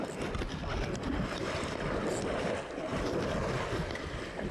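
Wind buffeting the microphone over choppy sea water washing against a boat's hull, with a few sharp clicks and knocks.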